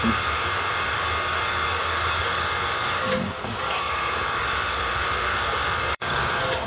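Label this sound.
machinery hum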